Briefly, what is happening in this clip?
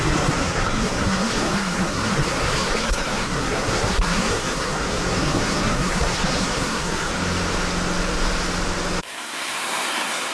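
Boat engine running under way over rushing water and wind.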